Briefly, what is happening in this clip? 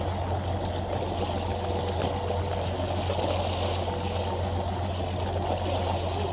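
Fishing boat's engine running steadily, with water sloshing and splashing against the hull.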